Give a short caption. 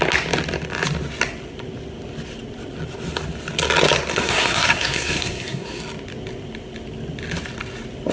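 Paper wrapping crinkling and crumpling in short, irregular bursts as it is peeled off a block of toasted, air-fried cornstarch.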